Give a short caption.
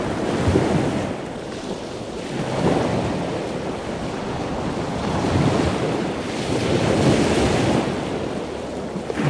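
Sea waves washing onto a shore.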